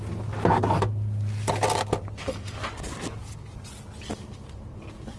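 Oil drain pan being set into position under the engine: a sharp knock under a second in, then a few lighter clatters and taps, over a steady low hum.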